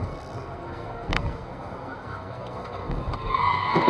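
Road and engine noise heard from inside a moving car, with a sharp knock about a second in. Near the end comes a loud high screech and the impact of one car side-swiping another ahead, an SUV striking a sedan.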